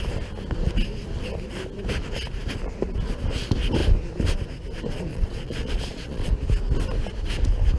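Footsteps through short grass and heavy breathing from someone walking briskly, with wind rumbling on the microphone.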